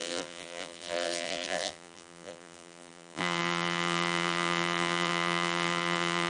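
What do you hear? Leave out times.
A countertop blender stops suddenly.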